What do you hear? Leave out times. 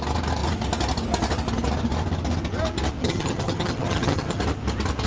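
A Chevrolet Malibu drag car's engine running at idle, loud and steady, with crowd voices around it.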